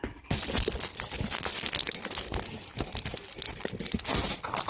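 Irregular crackling and rustling handling noise, fingers rubbing and tapping on a handheld phone close to its microphone.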